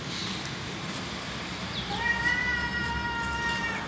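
A domestic cat meowing once, a single long, level-pitched call of about two seconds starting about halfway through, over a faint steady hum.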